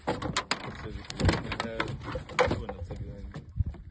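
Repeated knocks and thumps of a landed fish and landing net being handled and dropped onto a boat deck.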